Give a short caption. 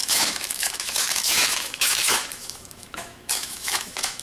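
Plastic card sleeves and packaging crinkling and rustling in short, irregular bursts as trading cards are handled and slipped into a protective holder.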